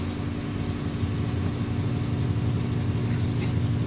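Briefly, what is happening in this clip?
City bus heard from inside the cabin: a steady engine hum.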